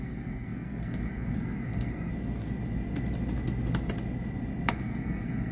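Computer keyboard typing: scattered light key clicks, with one sharper click about four and a half seconds in, over a steady low hum.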